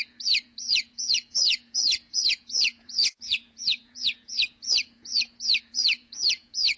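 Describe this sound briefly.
A chick peeping nonstop.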